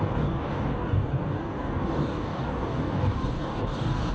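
Steady road and engine noise of a moving car, heard from inside the cabin while it drives through a road tunnel.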